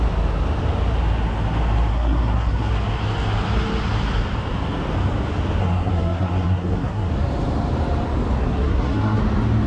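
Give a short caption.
Street traffic.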